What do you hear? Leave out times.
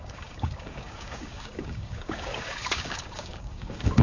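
Kayak hulls bumping and scraping against logs, rocks and branches as the kayaks are pulled in to the bank and climbed out of. It is a run of irregular knocks and rustles.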